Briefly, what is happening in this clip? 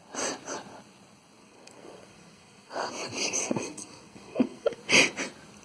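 Breathy puffs of air close to the microphone, in three short clusters.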